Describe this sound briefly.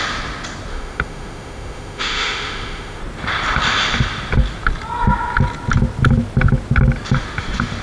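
A player moving on foot: bursts of rustling.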